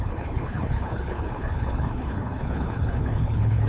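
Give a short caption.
Electric motor and propeller of an FMS J-3 Cub RC model airplane droning steadily in flight over a low rumble.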